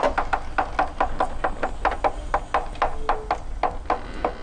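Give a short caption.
Triumph Speed Triple 1050R's 1050 cc three-cylinder engine idling in neutral with a rapid, uneven clicking knock that comes and goes in bursts, with a few louder single cracks. The owner traced this knocking to a loose front sprocket nut.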